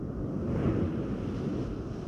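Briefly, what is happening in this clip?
Ocean surf.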